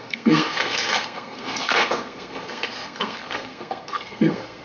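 Cardboard fast-food boxes being handled on a table: scattered rustles and light taps, with a few sharper clicks about half a second, two seconds and four and a half seconds in.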